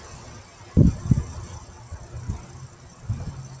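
Bouncing on a trampoline: low thuds of feet landing on the mat, two strong ones about a second in, then lighter ones in the middle and near the end.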